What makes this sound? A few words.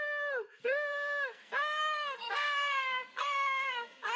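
voice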